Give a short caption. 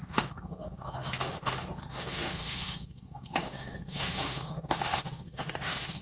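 Handling noise of unboxing a watch: a cardboard box and a round plastic watch case knocked and shuffled, with sharp clicks and a few longer bursts of paper and cardboard rustling as the case and a paper warranty card are pulled out. A steady low hum runs underneath.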